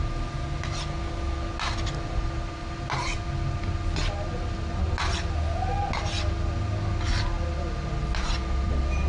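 Metal spoon and fork clinking and scraping against a plate while instant noodles are tossed and mixed, with sharp clinks about once a second.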